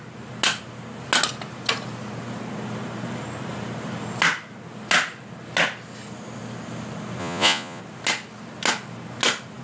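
Wooden baton striking the spine of a Gerber LMF II fixed-blade knife, driving the blade down through a log to split it. About a dozen sharp knocks come in three bursts: four, then three, then five, with short pauses between.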